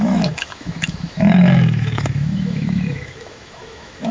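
Deep, rasping wild animal call, which the camper takes for a leopard near his camp: a short grunt, then a longer call about a second in that fades away.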